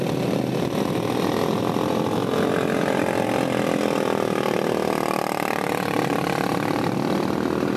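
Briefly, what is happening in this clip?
Racing lawn mower's engine running hard as it laps a dirt track.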